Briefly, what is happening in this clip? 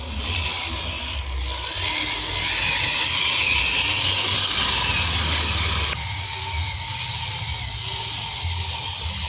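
1/10-scale RC crawler truck driving over gravel: its electric motor and gears whir steadily while the stones crunch under the tyres.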